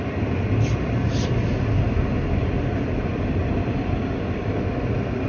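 Steady low rumble of a car's engine and tyres heard from inside the cabin while driving slowly, with a couple of brief hissy rustles about half a second in.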